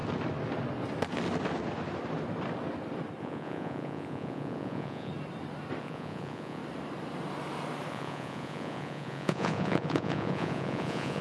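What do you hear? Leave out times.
Aerial fireworks shells bursting over a continuous rumble and crackle.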